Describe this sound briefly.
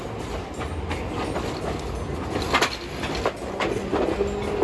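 Hiroshima Electric Railway Green Mover low-floor articulated tram rolling past over the junction's points and rail joints.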